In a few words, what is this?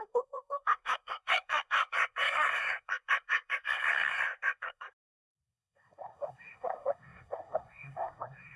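animals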